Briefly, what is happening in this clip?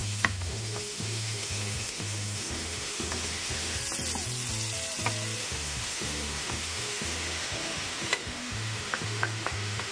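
Chopped garlic and spring onions sizzling in garlic butter and olive oil in a frying pan as a wooden spatula stirs.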